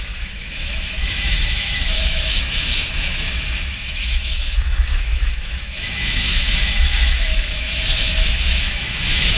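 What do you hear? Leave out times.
Skis hissing and scraping over packed snow during a downhill run.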